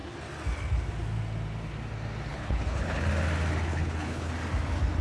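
Road traffic of trucks and motorcycles going by, a steady low engine hum under tyre and road noise that swells louder about three seconds in as vehicles pass close.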